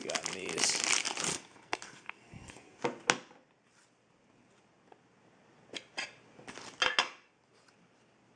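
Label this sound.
plastic packaging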